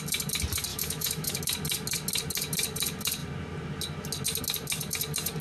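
Hand-held julienne peeler scraping down a carrot, shredding it into thin strips: quick rasping strokes about five a second, with a short break a little past three seconds before the strokes start again.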